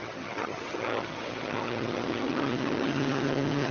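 Boat engine running over the splash and wash of choppy water; about halfway through its note rises and it gets louder, then holds steady as the boat picks up speed.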